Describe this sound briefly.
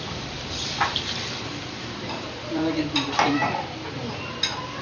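Chicken simmering and sizzling in an aluminium wok, with about half a dozen sharp clinks against the pan.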